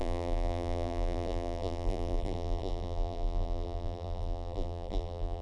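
Diesel multiple unit pulling away, its underfloor engines running under power with a heavy low rumble, and wheels clicking irregularly over rail joints and pointwork. The sound eases a little as the train draws off.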